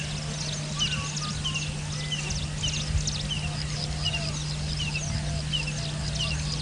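Several wild birds calling: a short high chirp repeated about every half to three-quarters of a second over other quick high chirps and a few lower calls, with a steady low hum beneath.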